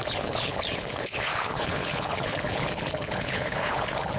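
Chicken curry boiling in a kadai, a steady bubbling hiss with a sharp click about a second in. A spoon stirs the pot near the end.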